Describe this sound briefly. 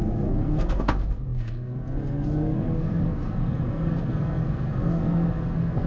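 Hyundai Kona N's turbocharged 2.0-litre four-cylinder accelerating hard from a launch-control start, heard inside the cabin.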